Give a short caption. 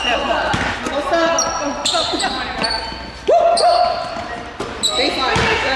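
Gym sounds of a basketball game in play: players and spectators calling out, a basketball bouncing on the hardwood court, and short high-pitched squeaks of sneakers, with echo from the hall.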